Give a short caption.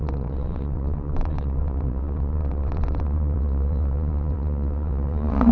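Car driving, heard from inside the cabin: a steady low engine and road rumble that swells and eases with speed, with occasional light clicks.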